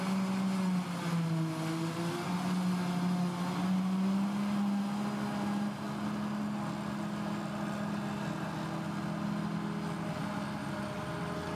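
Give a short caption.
Claas Jaguar 870 self-propelled forage harvester chopping grass silage and blowing it into a trailer, with a Valtra tractor running alongside.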